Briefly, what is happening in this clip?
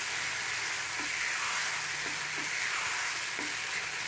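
Mushrooms and spring onion sizzling in sauce in a kadai while a wooden spatula stirs them. A few light taps of the spatula on the pan come through the steady sizzle.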